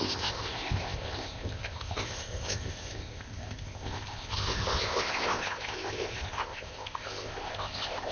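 Small sea waves lapping and splashing among concrete tetrapods at the water's edge, swelling louder about halfway through, over a steady low rumble.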